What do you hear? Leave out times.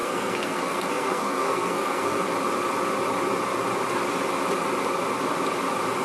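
Steady faint hiss of room tone, with no distinct event.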